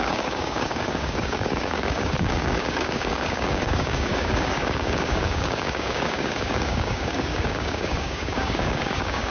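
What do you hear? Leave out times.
Rain falling on a wet paved path and grass, a steady hiss.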